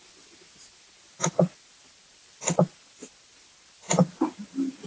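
Computer mouse clicking: three pairs of quick light clicks, about a second and a quarter apart.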